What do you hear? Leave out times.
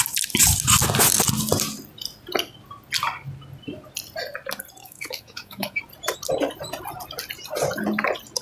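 Close-up eating sounds: wet chewing, smacking and clicking of a mouthful of rice and fish, with the fingers picking food from the plate.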